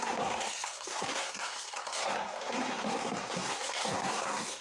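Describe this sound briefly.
Hands crushing and crumbling brittle dry chunks of khadi mitti (white chalk clay) in a plastic basin: a dense run of dry crunching and crackling.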